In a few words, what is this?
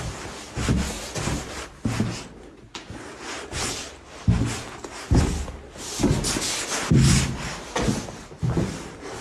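footsteps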